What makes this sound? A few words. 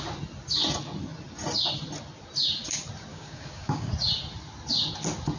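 scissors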